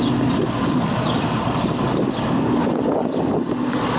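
1955 MG TF1500's 1.5-litre four-cylinder engine idling steadily, with a few short bird chirps above it.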